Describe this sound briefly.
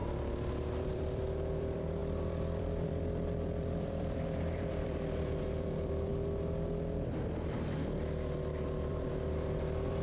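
Go-kart engine running under load, its pitch rising and falling with the revs as the kart speeds up and slows.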